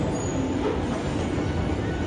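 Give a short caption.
Steady low rumble of shopping-mall ambience.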